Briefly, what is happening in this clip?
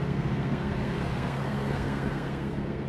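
The GE90 jet engines of a Boeing 777-300ER heard at a distance as the airliner rolls out and slows after landing.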